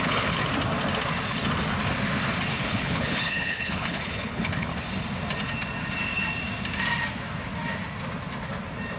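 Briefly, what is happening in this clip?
Steam train of open passenger cars rolling past and away, the cars' wheels grinding and squealing on the rails.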